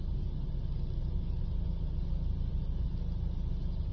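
Steady low rumble of background noise with no other event standing out.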